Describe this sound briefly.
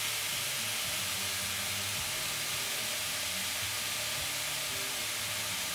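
Raw beef burger patties sizzling steadily on the hot grill grate of a Ninja Foodi Smart XL Grill.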